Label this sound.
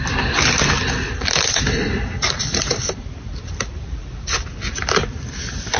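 card pack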